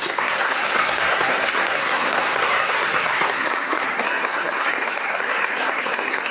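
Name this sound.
audience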